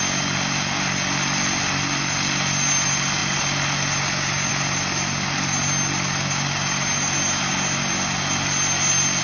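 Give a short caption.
Two Army Air Corps Apache AH1 attack helicopters running on the ground, their twin turboshaft engines and rotors making a steady deep hum under a high, steady turbine whine.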